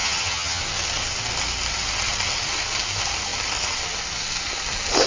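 Chopped onions and tomatoes sizzling steadily in hot oil in a non-stick frying pan as they are stirred with a silicone spatula, being sautéed until the tomatoes soften. The sizzle stops abruptly near the end.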